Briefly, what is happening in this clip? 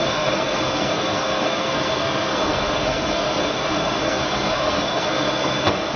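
Running machinery gives off a steady whine and hiss.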